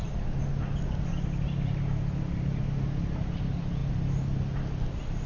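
A vehicle engine running steadily with a low hum, with a few short high chirps near the start and again about four and a half seconds in.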